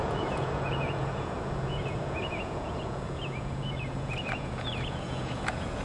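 Small birds chirping in short, repeated calls over a steady low hum.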